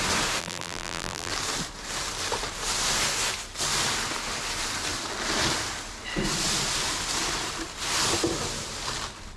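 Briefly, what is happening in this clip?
Plastic trash bags, bubble wrap and plastic packaging crinkling and rustling as gloved hands rummage through them, swelling and easing unevenly.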